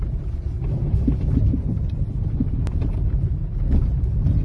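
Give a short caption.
Low rumble of a Hyundai i20 driving over a rough gravel riverbed, heard from inside the cabin, with faint rattles.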